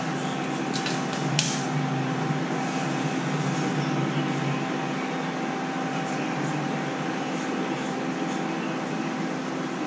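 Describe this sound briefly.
A steady electrical hum holding a few fixed tones, with a few short knocks and clatters of welding gear being handled.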